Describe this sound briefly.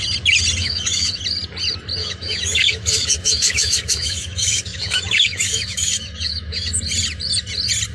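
Budgerigars chirping and squawking in short, high, rapid calls.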